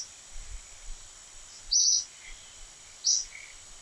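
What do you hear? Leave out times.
A bird chirping.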